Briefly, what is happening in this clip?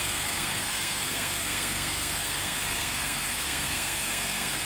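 AgustaWestland AW109 helicopter running on the ground with its main rotor turning: a steady high turbine whine over a low, even hum from the engines and rotor.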